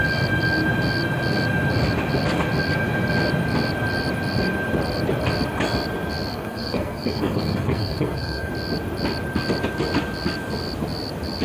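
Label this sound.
dog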